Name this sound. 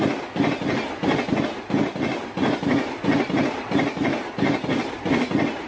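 train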